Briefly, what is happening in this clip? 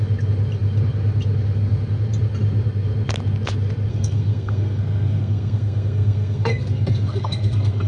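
A steady low hum throughout, with a few light clinks of glass jars being handled as rinse liquid is swirled and poured off the gold powder from one jar into another.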